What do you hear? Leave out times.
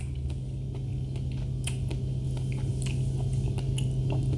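Close-up chewing and biting of fresh strawberries, with frequent short sharp mouth clicks, over a steady low hum.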